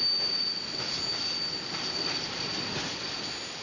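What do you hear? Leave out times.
Long freight train hauled by two class 40 (EA) electric locomotives rolling across a steel truss railway bridge: continuous rumble and clatter of wheels.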